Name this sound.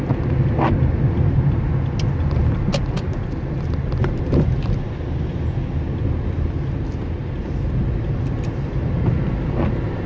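car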